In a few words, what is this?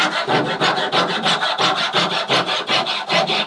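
handsaw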